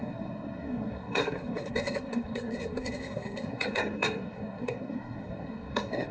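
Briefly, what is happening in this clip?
A metal utensil clinking and scraping against an open cat food can and a ceramic bowl as wet food is scooped out.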